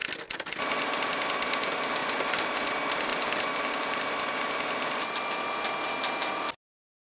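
Manual typewriter keys clacking, at first as separate strokes, then from about a second in as a dense, fast clatter with a steady whine under it. The sound cuts off abruptly near the end.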